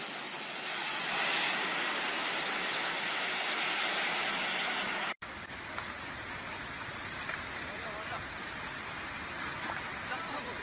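Steady rushing noise of a landslide sliding down a hillside. It cuts off abruptly about five seconds in and gives way to a lower, fuller rush of a mudslide flowing down through trees and houses.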